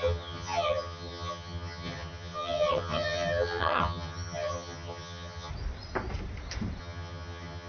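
Bernese Mountain Dog puppies whining and whimpering in short, high calls that rise and fall in pitch. The loudest comes a little past the middle, and the calls die away after it.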